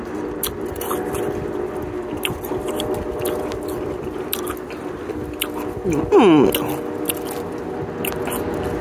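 Biting and chewing a chunk of packed, icy snow: scattered sharp, crisp crunches. About six seconds in, a short loud voiced 'mm' with a gliding pitch.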